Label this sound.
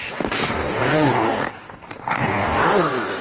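zipper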